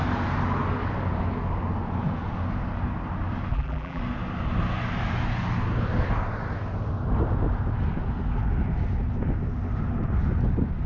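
A motor vehicle running steadily, its engine a low, even hum under road and wind noise.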